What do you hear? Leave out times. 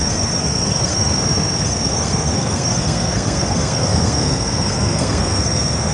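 Steady, high-pitched drone of an insect chorus, with a low rumble underneath.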